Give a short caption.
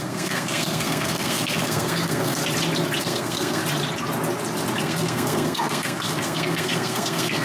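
Tap water running into a stainless steel sink and splashing over hands as they rub and wash a sea snake's body.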